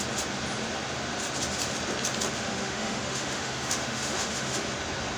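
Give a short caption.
A steady low mechanical hum, with a few soft, scattered clicks and rustles as plastic-gloved hands salt and turn fish in a bowl.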